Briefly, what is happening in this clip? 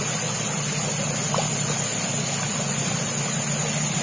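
Steady outdoor background noise: an even low hum, like a distant motor, under a constant high-pitched hiss, with no distinct events.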